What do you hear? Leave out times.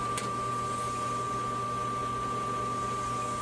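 Kodak Magnus 400 thermal CtP platesetter running through a plate load onto its imaging drum: a steady machine hum.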